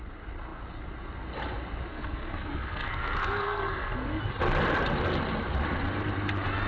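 Dashcam recording from inside a moving car: steady engine and road noise growing louder, with a few short pitched cries over it and a sudden loud rush of noise about five seconds in.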